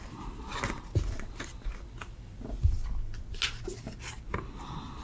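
Tarot cards being handled and gathered together, a few faint clicks and soft rustles, the sharpest click about three and a half seconds in.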